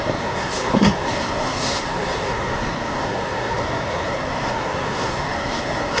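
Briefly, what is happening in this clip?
Wooden panels and a tape measure being handled on a workbench: scattered knocks and light clatters.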